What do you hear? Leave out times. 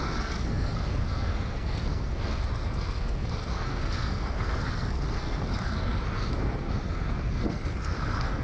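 Heavy wind buffeting on the microphone of a mountain bike descending a dirt trail at race speed, over a steady rumble of tyres and bike.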